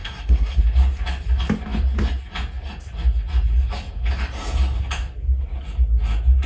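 Soft rustling and rubbing, a quick run of short scrapes, over a steady low hum.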